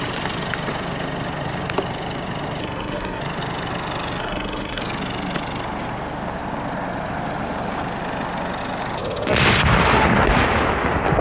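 A firework going off about nine seconds in, after a long quiet stretch: a sudden loud blast, then a couple of seconds of sharp popping as it throws out a shower of sparks.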